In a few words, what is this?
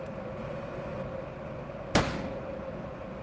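airbag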